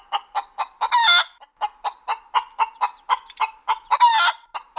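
Chicken clucking: a quick, even run of short clucks, about four a second, broken by two longer rising-and-falling squawks, about a second in and about four seconds in. It starts abruptly as the speech before it stops.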